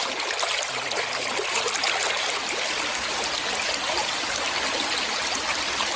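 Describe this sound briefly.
A small, shallow creek running over rocks in riffles, a steady rushing babble.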